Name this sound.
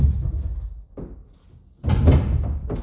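power tool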